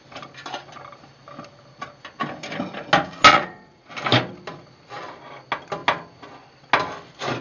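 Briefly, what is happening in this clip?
Household microwave oven running with a steady low hum while heating a ceramic crucible of metal.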